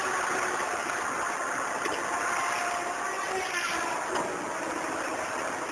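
Caterpillar 522 tracked feller buncher working, a steady heavy-machine din of engine and hydraulics mixed with the rushing noise of its disc-saw felling head cutting a tree.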